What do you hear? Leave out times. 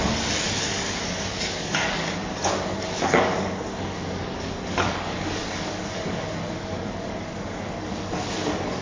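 Demolition excavator's diesel engine running steadily.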